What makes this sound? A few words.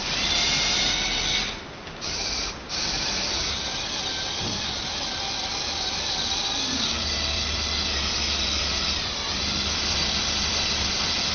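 toy motor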